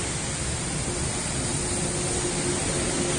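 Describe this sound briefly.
Long Island Rail Road M3 electric multiple-unit train standing at a platform, its onboard equipment humming steadily under a faint high whine.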